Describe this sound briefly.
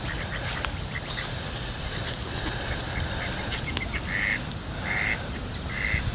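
Mallard ducks quacking.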